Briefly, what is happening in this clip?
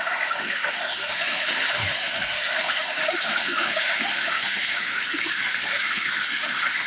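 A small stream running steadily over rocks, an even rushing of water.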